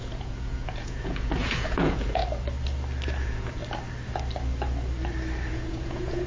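Bernese Mountain Dog chewing a hard homemade dog biscuit: scattered small crunches and clicks of teeth on the biscuit, with one loud crunch a little over one and a half seconds in and a smaller one just after.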